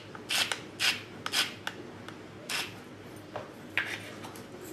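Salt being ground over food with a hand salt mill: a string of short gritty rasps, one per twist, irregularly spaced and thinning out after about three seconds.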